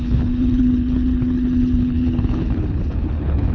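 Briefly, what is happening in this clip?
Triumph Tiger 800XC's three-cylinder engine running under way, heard from the bike, over a steady rush of wind on the microphone.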